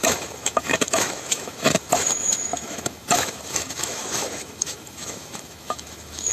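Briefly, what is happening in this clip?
Tonife Nova fixed-blade knife whittling a wooden stick: quick, irregular scraping strokes and clicks as the steel edge shaves and cuts into the wood.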